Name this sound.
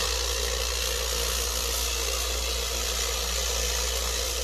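rock tumbler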